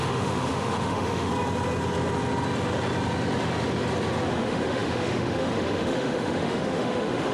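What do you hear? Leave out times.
Diesel freight train approaching and passing behind Norfolk Southern locomotives.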